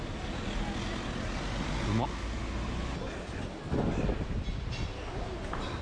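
City street ambience: a steady low rumble of road traffic with voices of people around, one louder voice about three and a half seconds in.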